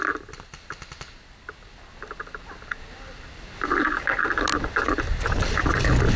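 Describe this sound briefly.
Loose straw rustling and scraping against the camera as the player pushes into a hay bale.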